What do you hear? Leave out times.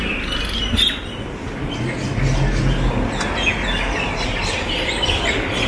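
Small birds chirping, short high notes repeated throughout, over a steady low rumble of outdoor background noise.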